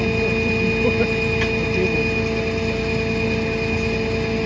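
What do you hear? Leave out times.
Steady mechanical hum with several constant tones over a low rumble, starting and stopping abruptly.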